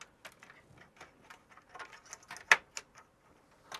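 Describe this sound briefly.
Scattered light clicks and small knocks of plastic connectors and ribbon cable being handled as a BlueSCSI adapter is unplugged from inside a Macintosh IIsi chassis.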